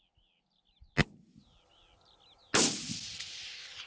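A hunting rifle fired from shooting sticks: a short, sharp crack about a second in, then a loud shot near three seconds whose report rolls away for about a second.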